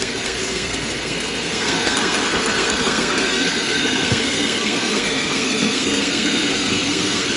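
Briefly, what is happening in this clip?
N gauge model train running on the layout track: a steady whirring hiss of small wheels and motor.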